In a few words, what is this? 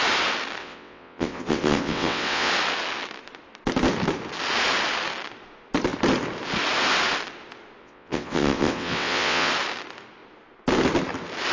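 fireworks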